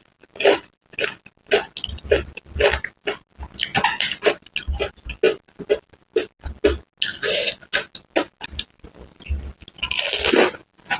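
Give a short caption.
Close-miked chewing of pani puri: the crisp, hollow puris crackle and crunch in the mouth in a dense run of small clicks.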